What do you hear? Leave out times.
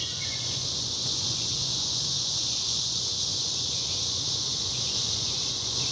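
Dense chorus of Brood XXIII periodical cicadas (Magicicada), the 13-year Lower Mississippi brood, massed males singing in one steady, unbroken high-pitched drone.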